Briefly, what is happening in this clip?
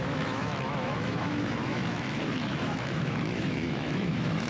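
Several motocross bikes' engines racing, overlapping and continuous, their pitch repeatedly rising and falling as the riders rev through the gears and pass by.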